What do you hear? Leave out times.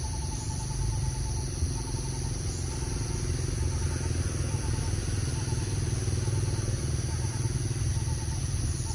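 Outdoor ambience: a steady high insect drone.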